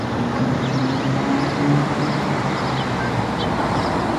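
Steady rush of distant city traffic, with short high bird chirps scattered through it.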